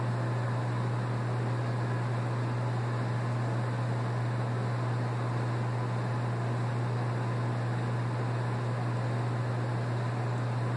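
Steady low hum with an even hiss behind it, unchanging in pitch and level throughout.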